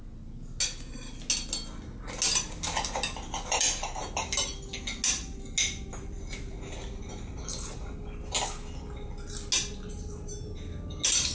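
Metal knife and fork clinking and scraping on a ceramic plate while cutting food: a quick run of sharp clinks, busiest in the first half, with one more loud clink near the end, over a low steady hum.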